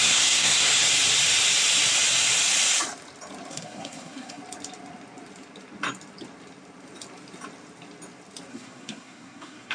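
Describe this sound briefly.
Tadka ingredients spooned into hot oil in a small tempering pan.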